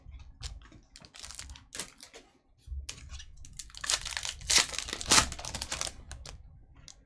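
Trading cards handled with a few light clicks, then a Topps Chrome foil card pack torn open and its wrapper crinkled, the crackling loudest about four and a half to five and a half seconds in.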